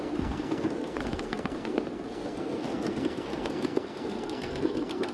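A 7½-inch gauge ride-on miniature train running with a load of riders. Its steel wheels make a steady rumble on the rails, with frequent, irregular sharp clicks and clacks from the track.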